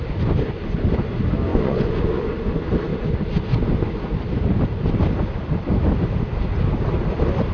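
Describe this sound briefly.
Wind buffeting the microphone at speed from an open side of a moving express train, with the train's steady running noise underneath.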